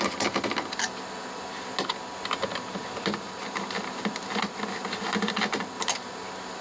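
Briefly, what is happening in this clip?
A screwdriver backing out the screws that hold a metal effects-module panel in a mixer amp: short scraping, squeaking turns and small metal clicks, over a steady low hum.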